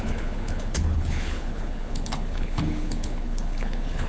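Computer keyboard and mouse: a scattering of faint, light keystrokes and clicks.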